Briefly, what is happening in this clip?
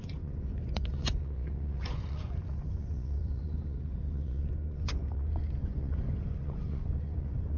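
Boat engine idling with a steady low hum.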